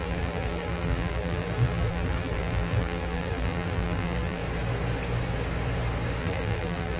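A steady low hum under a soft, even hiss: a stainless steel pot of hot, foaming soap and papaya-leaf mixture simmering on an electric hot plate as it is stirred.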